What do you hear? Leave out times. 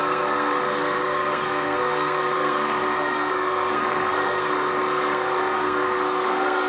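Hydraulic press pump and motor running steadily while the ram presses down: an even mechanical whine made of several fixed tones.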